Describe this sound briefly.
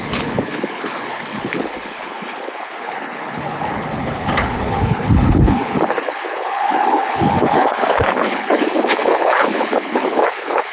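Gusty wind buffeting the phone's microphone in uneven swells, with tree leaves rustling. A few sharp knocks come in between.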